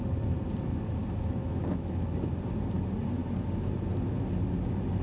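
Steady rumble inside a moving car's cabin: engine and tyres running on a wet road.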